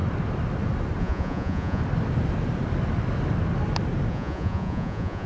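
A steady low rumble of outdoor ambience, with a single sharp click about three and a half seconds in.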